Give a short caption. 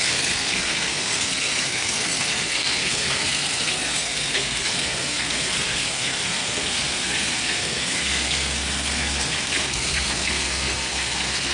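Heavy rain falling steadily on a concrete yard and walls: a dense, even hiss of many drops.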